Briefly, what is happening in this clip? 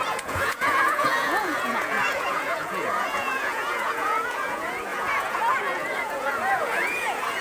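Many children's voices chattering and calling out over one another, with some light splashing of water.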